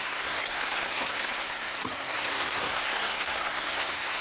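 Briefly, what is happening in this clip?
Steady, heavy rain falling on the tarp shelter overhead and the ground around it: an even hiss flecked with fine drop ticks.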